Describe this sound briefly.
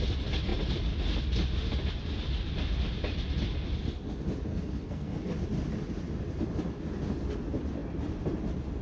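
Greenline Express passenger train running along the track: a steady rumble of the coaches, with the clickety-clack of wheels over rail joints.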